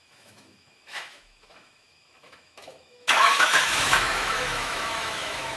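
Nissan car engine starting about three seconds in: it catches suddenly and flares up, then its pitch and loudness fall back toward idle.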